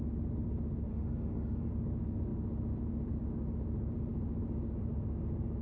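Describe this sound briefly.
Heavy truck's diesel engine running steadily, heard from inside the cab, with a low drone throughout. A voice comes and goes over it a few times.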